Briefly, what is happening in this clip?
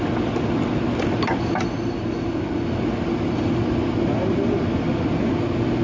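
Steady low machine hum, with a few sharp metallic clinks as the brake caliper piston and caliper body are handled.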